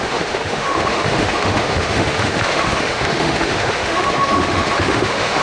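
Steady rushing noise of water at a small fishing boat at sea.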